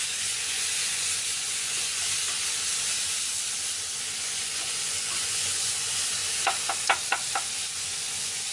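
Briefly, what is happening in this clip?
A frying pan of chicken wings and vegetables sizzling steadily, with a splash of white wine just poured in, as the food is stirred with a wooden spatula.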